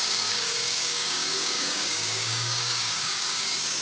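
Electric polisher with a foam pad running steadily against a painted steel tailgate, buffing in a 2-in-1 polishing compound after 3000-grit sanding. A motor whine over a hiss, with a low hum that swells about two seconds in.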